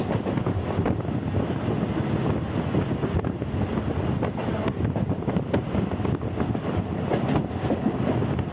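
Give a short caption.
Moving passenger train heard from inside the carriage: a steady running rumble with the wheels clattering over the rails.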